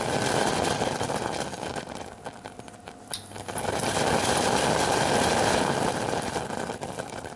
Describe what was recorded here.
cooking a pot of oatmeal on an inductive stove.